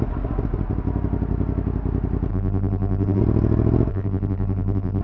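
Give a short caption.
Yamaha MT-10's crossplane inline-four, running through a decat full exhaust system.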